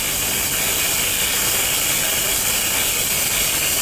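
Steady hiss and low hum of background noise on a home security camera's recording of a child's bedroom, growing slightly louder.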